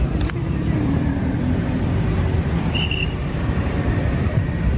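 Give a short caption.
Road traffic close by: car and motor scooter engines running and moving past, over a steady low rumble.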